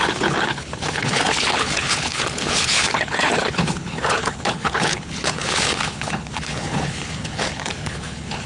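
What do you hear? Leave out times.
Camping cookware and gear being unpacked and set out on a camp table: a soft bag rustling, with irregular clicks, clinks and knocks.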